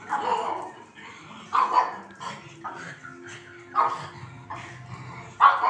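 Pug barking excitedly at animals on the television, a handful of short sharp barks about a second and a half apart, the loudest near the end.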